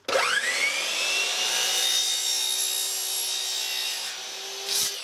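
Metabo miter saw spinning up with a rising whine and cutting through a 4-inch green PVC drain pipe. Near the end the saw is released and winds down with a falling whine.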